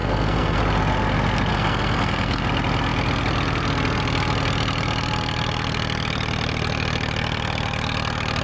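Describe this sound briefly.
Massey Ferguson 240 tractor's three-cylinder diesel engine running steadily under load, driving a wheat thresher, with the thresher's machinery turning along with it.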